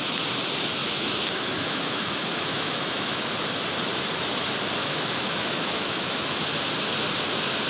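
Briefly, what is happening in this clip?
Waterfall pouring.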